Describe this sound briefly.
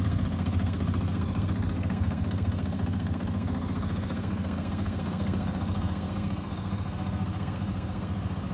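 Bendix BIW 103W washing machine on a spin-only cycle with an unbalanced load.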